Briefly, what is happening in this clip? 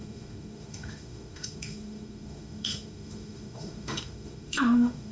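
Eating sounds.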